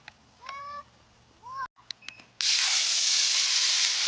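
Model rocket motor firing at lift-off: a sudden, loud, steady hiss that starts past the middle and runs for about two seconds. Before it come a few short honk-like calls, about one a second.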